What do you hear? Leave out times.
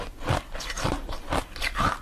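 Teeth biting and chewing through frozen ice discs set with basil seeds.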